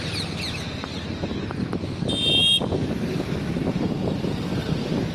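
Road traffic noise from a moving vehicle, a steady rumble, with a short horn beep about two and a half seconds in.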